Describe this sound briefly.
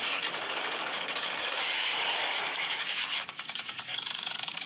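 A rapid, steady mechanical clatter, with two louder swells of hiss.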